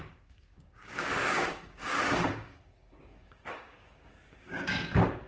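Rusty steel guide bars of a cast-iron woodworking vise being slid out through the jaw: two scraping slides of about a second each, then a click and a knock near the end.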